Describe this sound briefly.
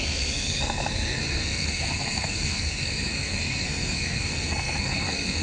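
F-35B's F135 jet engine and lift fan running at high power for a short takeoff.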